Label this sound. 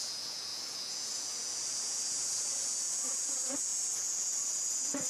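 insects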